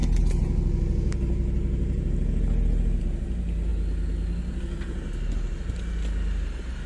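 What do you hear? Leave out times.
Off-road 4x4 engine running as the vehicle drives an off-road track.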